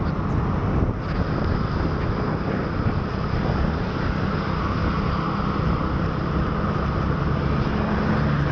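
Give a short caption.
Motorbike riding at speed on a rain-soaked road: a steady rush of wind and road noise with the engine running underneath.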